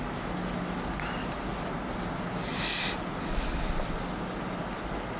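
Marker pen writing on a whiteboard: faint scratching strokes, the loudest about two and a half seconds in, with a few light ticks of the tip after it.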